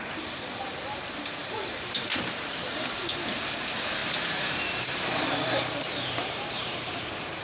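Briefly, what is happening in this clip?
Bicycles rolling over cobblestones, with scattered light clicks and clinks over steady outdoor background noise and faint voices.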